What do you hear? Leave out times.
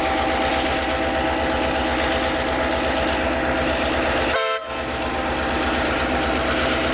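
Diesel locomotive running with a steady whine over a low throb.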